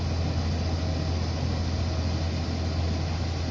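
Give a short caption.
Diesel engines of a New Holland combine harvester and a Belarus tractor running steadily side by side, a deep even drone.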